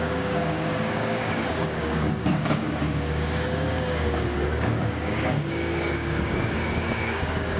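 A heavy machine's engine runs steadily, its pitch dipping and coming back up about four and a half seconds in. The sound cuts off suddenly near the end.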